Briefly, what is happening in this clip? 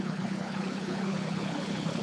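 A vehicle engine running steadily with a low hum over a constant background hiss.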